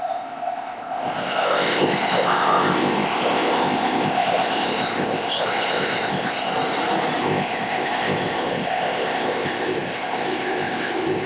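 Level-crossing warning bell ringing in quick repeated dings; about a second in, a JR E233-series electric commuter train arrives and passes close by, its wheels and running gear loud and steady on the rails, with the crossing bell still ringing beneath.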